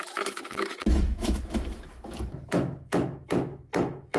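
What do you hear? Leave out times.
Hammer driving a cable staple into a wooden framing member to fasten heavy electrical cable.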